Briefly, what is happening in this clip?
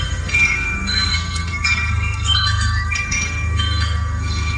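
Hanging metal tube wind chimes ringing in the breeze.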